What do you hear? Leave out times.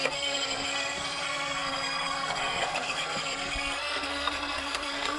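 Battery-powered toy dump truck driving along concrete, giving off one steady, unchanging whir.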